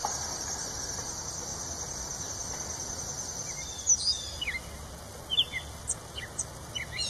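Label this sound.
insect, bird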